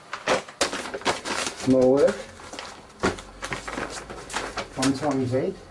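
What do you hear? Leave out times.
Newspapers being handled and sorted by hand: repeated sharp rustles, slaps and thuds of paper and paper bundles.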